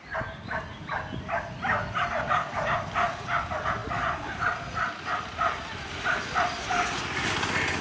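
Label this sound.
dog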